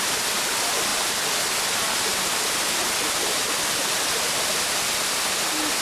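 Small waterfall pouring down a rock face and splashing onto stones: a steady, even rush of water.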